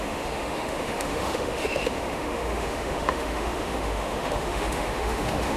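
Stream water flowing steadily, an even rush of running water with a few faint ticks.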